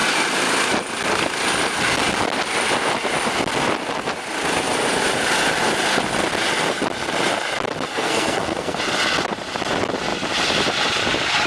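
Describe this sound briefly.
Eurocopter EC135 twin-turbine helicopter lifting off and climbing away overhead: loud, steady rotor and engine noise.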